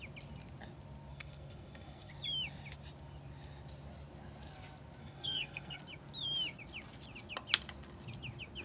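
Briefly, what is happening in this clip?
Chickens clucking, with repeated runs of short, high peeps and a few louder calls.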